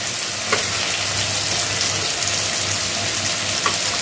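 Onion-tomato masala frying in oil in a kadai, a steady sizzle with two light taps, one under a second in and one near the end.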